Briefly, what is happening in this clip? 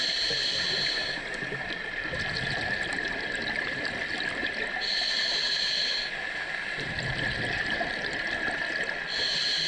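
Scuba regulator breathing heard underwater.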